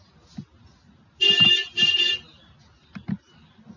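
Two short horn-like beeps in quick succession, each about half a second long, starting a little under one and a half seconds in. Otherwise only faint low knocks.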